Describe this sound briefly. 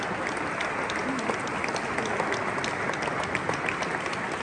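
Audience applause.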